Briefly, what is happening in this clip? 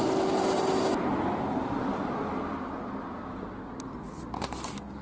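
Loud steady whoosh of an electric air-moving appliance.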